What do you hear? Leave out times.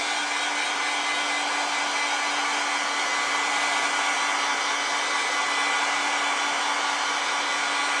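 Small handheld electric dryer blowing steadily, with a constant motor whine, as it dries wet watercolour paint on paper.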